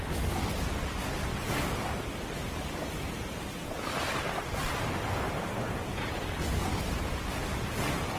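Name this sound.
water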